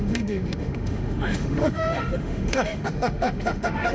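Steady rumble of a moving car heard from inside the cabin, with a woman's voice over it breaking into a quick run of short laughs in the second half.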